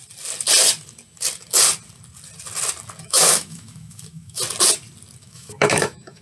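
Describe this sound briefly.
White tissue paper being torn by hand into chunks and strips.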